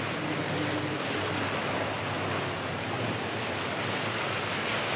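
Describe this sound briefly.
A go-fast speedboat's engines running with a steady low drone as the boat runs through breaking waves, with the rush of surf and wind over it.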